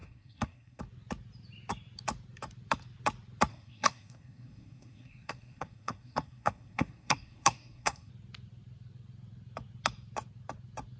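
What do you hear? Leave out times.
Hatchet chopping into a catalpa spoon billet, roughing out the blank.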